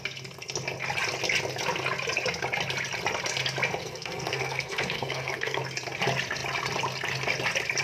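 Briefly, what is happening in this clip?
Water splashing and trickling steadily as goldfish are handled in water, with a faint steady low hum underneath.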